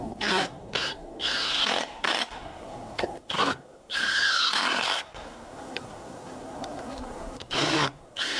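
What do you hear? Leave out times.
Cordless drill driving screws into a wooden batter board in several short whirring bursts, the motor pitch sliding down as each screw seats.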